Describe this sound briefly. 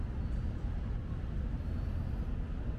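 Steady city traffic noise: a loud, continuous rumble of road vehicles, with a few faint clicks on top.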